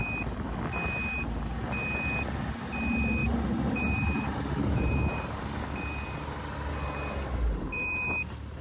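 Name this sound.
snowmobile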